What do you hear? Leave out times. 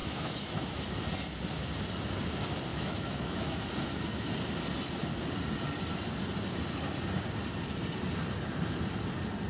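A long train of covered freight wagons rolling past at speed.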